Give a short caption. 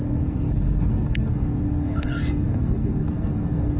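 Spinning reel being cranked to reel in a hooked fish, giving a steady whirring hum over low background rumble, with a couple of sharp clicks and short rustles.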